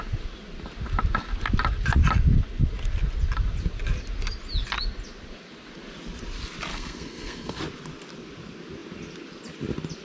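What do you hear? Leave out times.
Irregular clicks, knocks and scraping of a knife working around the inside of a small wooden honey-super frame, cutting out jataí stingless-bee comb.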